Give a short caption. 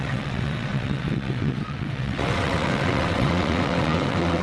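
Heavy diesel machinery running steadily: a dump truck and an asphalt paver working, with a constant low engine hum.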